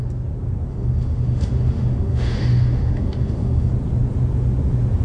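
Low steady rumble that swells a little over the first second, with a brief faint breathy sound about two and a half seconds in.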